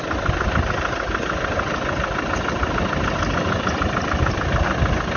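Kubota M6040SU tractor's diesel engine idling steadily with an even clatter.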